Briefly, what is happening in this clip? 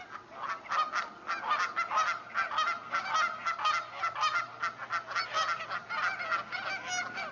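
A large flock of geese honking, many calls overlapping.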